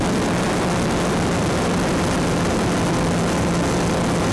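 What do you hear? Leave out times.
Turnigy Park 250 brushless outboard-style electric motor spinning a 5x4.3 propeller on a small flying wing, heard close up from the plane's own camera: a steady hum at an even throttle with a loud rush of air over it.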